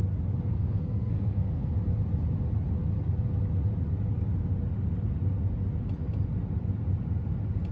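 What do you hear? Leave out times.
Steady airliner cabin noise on approach, with the flaps extended: a loud low rumble of engines and airflow.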